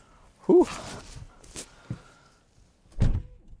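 Rustling and a click as someone climbs into a Tesla Model 3, then the car door shutting with a deep thunk near the end.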